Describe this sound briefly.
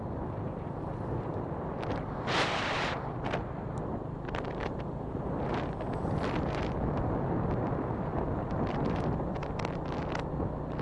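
Motorcycle engine running steadily while riding, almost buried under wind rushing over the microphone.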